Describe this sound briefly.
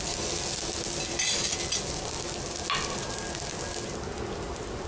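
Slices of foie gras sizzling on a hot steel teppanyaki griddle, with scattered sharp taps and scrapes of metal spatulas on the steel.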